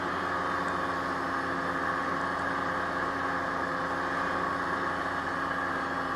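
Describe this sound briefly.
Aerocruiser SA-1100 hovercraft running underway with a steady engine drone.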